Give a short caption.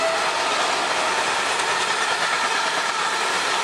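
Freight train passing on the line beside the platform.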